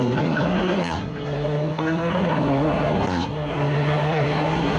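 A car accelerating hard, its engine revs climbing through the gears and dropping sharply at two upshifts, about a second in and again past three seconds. There is a sharp crack at each shift.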